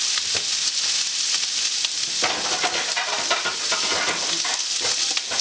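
Tempeh cubes and asparagus frying in hot peanut oil and soy sauce in a pan: a steady sizzle with scattered crackles.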